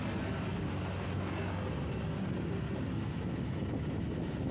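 Steady rush of wind and road noise on a moving motorcycle, with the engine running underneath.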